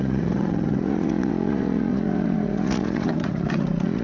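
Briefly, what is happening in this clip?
Yamaha RX100 two-stroke single running under load over rough, rocky ground, its pitch rising and falling with the throttle.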